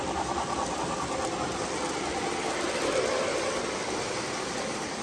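O gauge model trains running on the layout's three-rail track: a steady rumble of wheels and motors with a faint motor whine.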